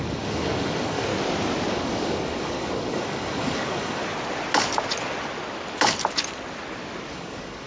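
Sea waves washing on a shore, a steady hiss that slowly fades, with two short sharp sounds about four and a half and six seconds in.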